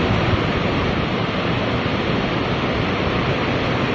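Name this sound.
rain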